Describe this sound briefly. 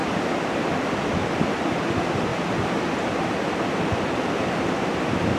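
Steady rushing noise of wind on the microphone.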